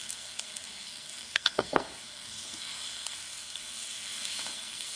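Chopped onions, carrots, celery and leeks sizzling steadily in butter in a cast-iron skillet while flour is stirred in, with a few quick knocks about one and a half seconds in.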